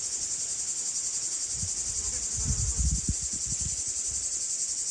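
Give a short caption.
Steady, high-pitched insect chorus.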